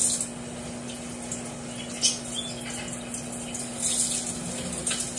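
Water running from a tap and splashing, with a steady low electrical hum underneath.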